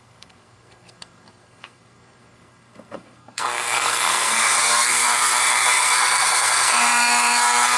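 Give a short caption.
Flexible-shaft rotary tool reaming a screw hole in a plastic case.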